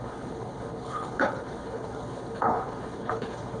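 A person gulping soda from a glass bottle: two short swallowing sounds about a second apart.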